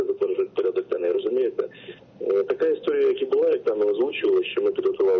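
A man speaking over a telephone line, his voice thin and cut off above the low and middle range as a phone call sounds.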